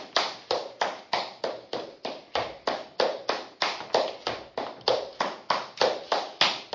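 Shoes striking a hard floor in Irish dance hornpipe steps: sharp taps in an even rhythm, about four a second, with a short break near the end before they start again.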